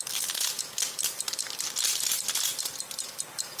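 Pyraminx puzzle being speed-solved by hand: quick, irregular plastic clicks and rattles as its faces are twisted, several turns a second.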